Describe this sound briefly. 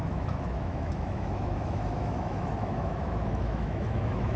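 Steady low rumble of a street-stall gas wok burner under a wok of egg frying in oil.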